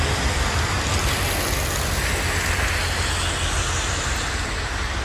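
Low-floor electric tram rolling away along the track, its running noise slowly fading as it recedes. Wind buffets the microphone with a fluttering low rumble.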